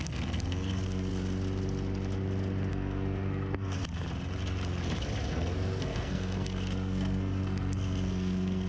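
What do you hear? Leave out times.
Briggs & Stratton engine of a Craftsman walk-behind mulching lawnmower running at full throttle, heard from beneath the cutting deck, with the rustle and crackle of Spanish moss being chopped by the mulching blades.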